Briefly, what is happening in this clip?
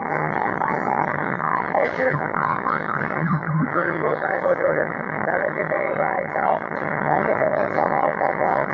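Shortwave radio receiver hiss from an RTL-SDR clone dongle tuned across the 40-metre amateur band.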